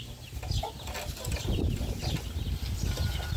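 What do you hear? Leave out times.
A shovel scraping and turning a pile of soil mixed with straw on a tarp, in repeated short scrapes and knocks, with chickens clucking now and then in the background.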